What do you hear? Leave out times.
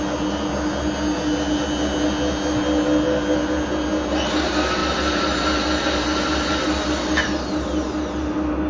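Align power feed motor driving the Bridgeport milling table along the X axis: a steady motor and gear whine.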